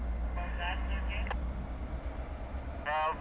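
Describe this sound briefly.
EMD SD40-2 diesel locomotives working a loaded rock train, a low steady rumble that swells slightly as they approach.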